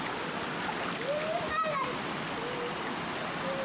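Shallow river water rushing and splashing over rocks, a steady wash of sound. A person's voice is heard briefly about a second in, louder than the water.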